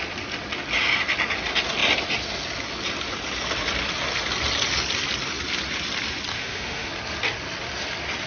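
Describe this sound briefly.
Lego City cargo trains running on plastic Lego track, a steady rattle of plastic wheels on the rails.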